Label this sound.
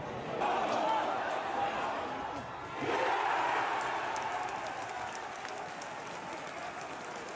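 crowd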